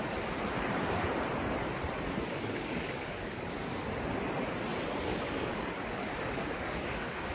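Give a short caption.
Small, calm ocean waves breaking and washing up a sandy beach: a continuous wash of surf that swells and ebbs with each wave.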